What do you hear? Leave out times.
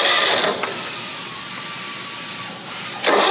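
Kawasaki FH500V V-twin propane engine being cranked.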